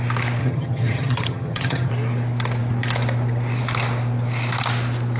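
Steady low electrical hum with scattered light clicks and taps at irregular spacing.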